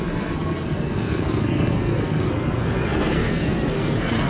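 Motor scooters riding past close by, their small engines running. The sound swells gently over the first couple of seconds, then holds steady.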